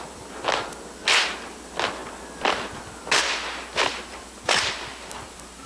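Marine Corps drill platoon marching in unison on pavement: crisp, sharp heel strikes landing together in a steady cadence, about three every two seconds, with every other one louder.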